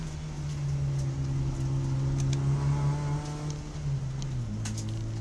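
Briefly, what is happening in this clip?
Citroën Saxo engine heard from inside its stripped cabin under steady driving.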